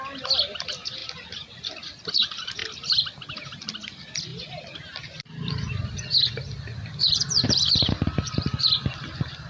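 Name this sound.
francolin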